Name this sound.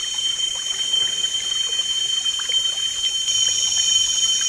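insects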